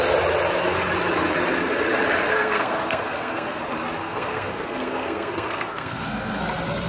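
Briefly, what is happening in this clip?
Model freight train running on the layout's track.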